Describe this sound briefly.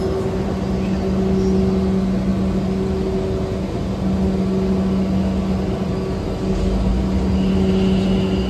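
South Western Railway electric multiple-unit train running along the platform.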